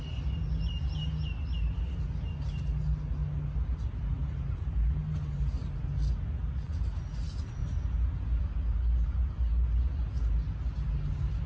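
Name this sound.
ambient rumble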